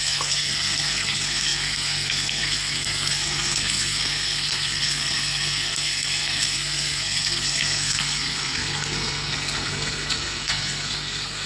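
Chopped onion, garlic and green chili sizzling in oil in a non-stick pan, a steady frying hiss. A few sharp clicks sound over it, from kitchen scissors snipping red chili.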